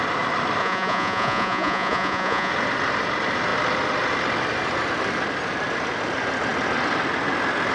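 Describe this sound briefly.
Diesel engine of a semi tractor hauling a car-carrier trailer, running loud and steady as the rig pulls out and drives away.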